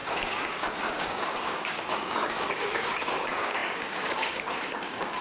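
A group of children applauding, many hands clapping at once.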